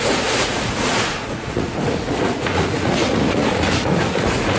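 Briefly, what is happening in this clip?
A fabric filter bag being handled and emptied: irregular rustling as the compressed textile fibres slide and tumble out, with a few soft knocks.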